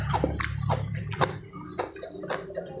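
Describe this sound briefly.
Close-up eating sounds: wet, sticky clicks and smacks from hand-eating rice and instant noodles and chewing.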